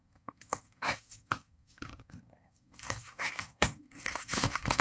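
Paper being torn and peeled away from a plastic debit card, with paper rustling. Sparse at first, then busier for the last two seconds, with a sharp click a little before the end.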